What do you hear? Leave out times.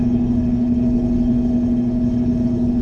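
MAN Lion's City G NG313 CNG articulated bus standing at idle, heard from inside the bus: a steady, even hum with one strong drone note that does not change.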